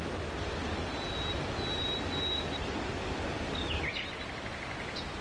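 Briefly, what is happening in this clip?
Steady outdoor background noise with scattered bird chirps.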